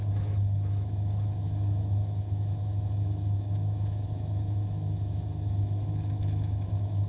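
Glastron speedboat's engine running steadily at speed while towing a wakeboarder, a loud, even, low drone.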